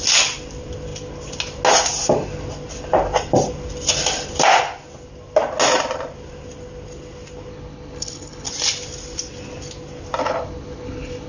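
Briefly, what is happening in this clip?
A red onion being peeled: a knife scraping and fingers tearing off its dry, papery outer skin. The scrapes and crackles come in short, irregular strokes.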